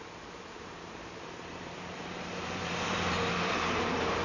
銅門村, Sioulin Township - In the side of the road
In the side of the road, Traffic Sound, Cicadas sound, Construction Sound, Hot weather
Zoom H2n MS+XY